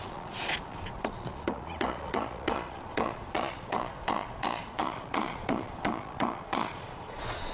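The wooden handle end of a cobble hammer tapping a sandstone cobble down into a wet mortar bed: about sixteen sharp knocks, roughly three a second, starting about a second in.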